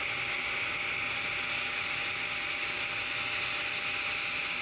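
TIG welding arc burning steadily on a carbon-steel pipe joint during the hot pass: an even hiss with a faint steady hum.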